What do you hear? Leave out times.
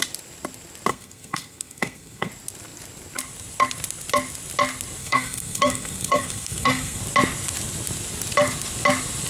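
A hand-held blade chopping at a green wooden stick to sharpen it to a point.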